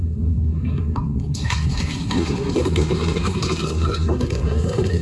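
Water poured from a plastic water bottle into a plastic Cirkul water bottle, starting about a second in. The pitch of the filling rises steadily as the bottle fills.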